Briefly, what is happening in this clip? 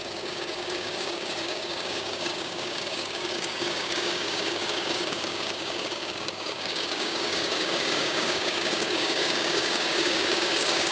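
A tray of a couple of thousand small steel balls rattling against one another as it is agitated: a dense, continuous clatter.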